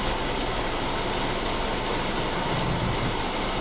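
Steady engine and road noise inside a moving car's cabin, with the turn-signal indicator ticking lightly and regularly for a lane change to the right.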